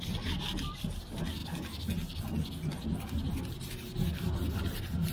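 A hand rubbing a paper poster down onto a metal lamppost: continuous uneven rubbing and scraping of paper against metal.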